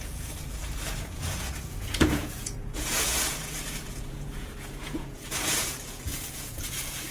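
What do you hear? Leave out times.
Rustling and crinkling of a takeout dumpling package being handled and opened, in a series of short bursts.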